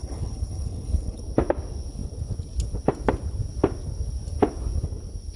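Aerial firework shells of a starmine barrage bursting at a distance: a run of about seven sharp bangs at uneven intervals, starting about one and a half seconds in, over a steady low rumble.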